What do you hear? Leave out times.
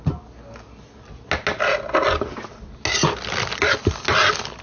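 A kitchen knife cutting a radish on a wooden countertop: irregular taps and knocks of the blade against the wood, with scraping.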